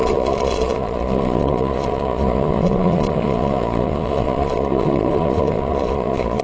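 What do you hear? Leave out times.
Steady wind and road noise from a bicycle ride on a paved path, picked up by a handlebar-mounted camera, with a few sharp knocks and rattles from bumps in the path.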